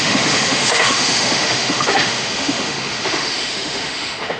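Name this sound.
freight train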